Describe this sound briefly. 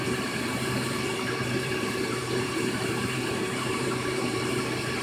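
Aquarium filter running: a steady rush of water with a faint, even pump hum, unchanging throughout.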